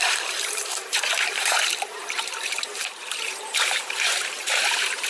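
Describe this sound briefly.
Shallow water trickling and sloshing in a drainage channel, with frequent sharp splashes as sticks and debris are pulled out of the clog and the water is stirred with a pole.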